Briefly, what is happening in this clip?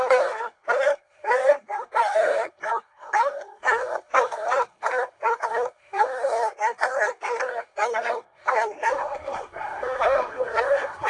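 A pack of coonhounds, black and tan pups together with older Walker hounds, barking treed at a tree in a dense, overlapping chorus of rapid barks with some howling. This is treeing: the dogs are announcing a raccoon up the tree.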